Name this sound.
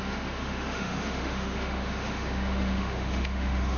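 road roller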